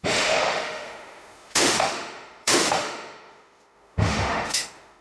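Shotgun shots on an open range: four loud reports, one right at the start, one just under two seconds in, another about a second later and a last one past four seconds, each followed by a long fading echo.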